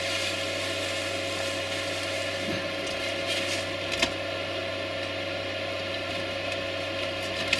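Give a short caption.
A steady background hum.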